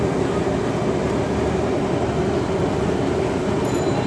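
Potato fries deep-frying in a wok of hot oil over a gas burner: a steady sizzling roar. A light metal clink of the wire strainer comes near the end.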